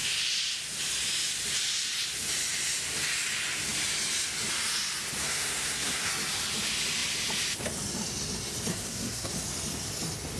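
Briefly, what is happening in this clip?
Narrow-gauge 2-10-2 tank steam locomotive hissing loudly as steam blasts from its open cylinder drain cocks, in uneven surges over a steady low hum.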